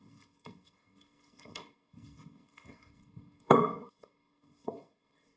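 Boiled potatoes being crushed with a clear hand masher in a glass bowl: irregular soft thuds and knocks as the masher pushes through the potato onto the bowl's bottom, the loudest about three and a half seconds in.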